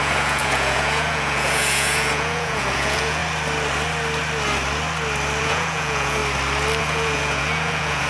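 Valmet 911.1 forest harvester's diesel engine running steadily under working load, with a whine that wavers up and down as the boom and Moipu 500 head move. A brief hiss about one and a half seconds in.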